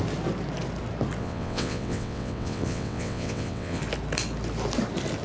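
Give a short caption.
Scissors cutting through packing tape and cardboard, with irregular sharp snips and crinkling rustles of cardboard and plastic wrap as the box is worked open.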